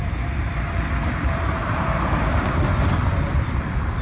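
Road traffic noise from a car approaching along the road, swelling for a couple of seconds in the middle, over a steady low rumble of wind on a phone's microphone.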